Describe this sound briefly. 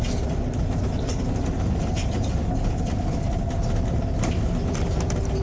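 Electric city bus running.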